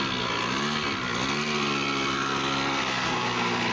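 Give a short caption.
Engine of a radio-controlled Skylark model airplane buzzing steadily, its pitch wavering up and down again and again as the plane passes back and forth low over the field.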